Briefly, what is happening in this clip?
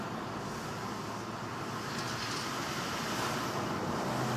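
Abarth Punto Evo's 1.4-litre turbocharged MultiAir four-cylinder engine heard from inside the cabin on the move, its revs climbing and dropping several times as it accelerates and eases off, over a haze of road and tyre noise.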